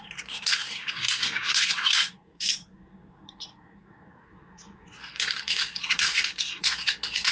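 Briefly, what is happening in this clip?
A hand deburring tool scraping the freshly cut edge of a short steel pipe in quick repeated strokes, in clusters with short pauses.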